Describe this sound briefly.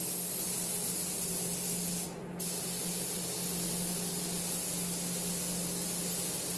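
Gravity-feed paint spray gun hissing as it sprays primer.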